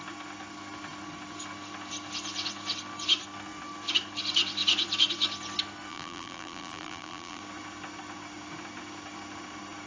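Metal lathe running with a steady motor hum and a thin whine while the cutting tool turns the white Delrin end of an aluminium hammer head. From about one and a half to five and a half seconds in, a run of sharp, scratchy crackles as the tool cuts and the plastic chips come off.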